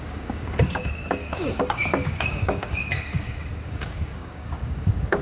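Celluloid-type table tennis ball knocking back and forth off rubber bats and the table in a quick rally, a dense run of sharp clicks with short ringing pings. Single ball strikes follow, one a little over four and a half seconds in and another at the very end as the next point starts.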